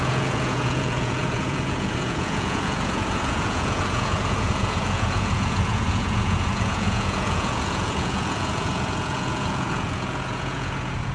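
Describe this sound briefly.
The MaxxForce DT inline-six diesel of a 2012 International 4300 dump truck idling steadily.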